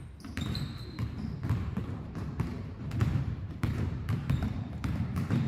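Basketballs bouncing on a hardwood gym floor as players dribble in, the knocks coming several times a second at an uneven pace.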